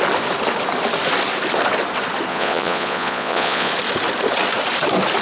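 Steady rush of wind and choppy river water around a small aluminum boat, with a few light knocks and a heavier thud about five seconds in.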